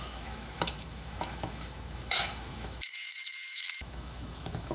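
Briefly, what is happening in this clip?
Scattered light clicks and taps of a screwdriver and small screws on a metal outlet cover plate as the plate is screwed down onto the outlet box.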